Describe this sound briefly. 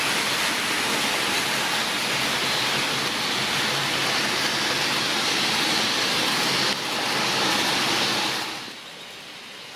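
HO scale model freight trains running on track, with a steady rushing noise of the cars' wheels rolling on the rails.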